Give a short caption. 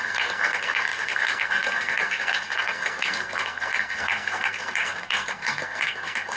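Audience applauding, many people clapping without a break.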